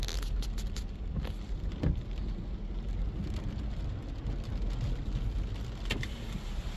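Heavy low rumble of a car heard from inside the cabin, its engine and road noise running steadily on a waterlogged road, with a few short sharp taps scattered through it.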